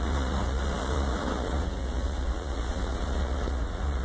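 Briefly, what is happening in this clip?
Heavy vehicle's engine running steadily, heard from inside the cab, with a continuous hiss of water and rain as it drives along a flooded street.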